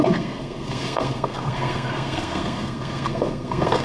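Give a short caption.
Scattered knocks and scuffs of a person clambering over rubble through a concrete tunnel.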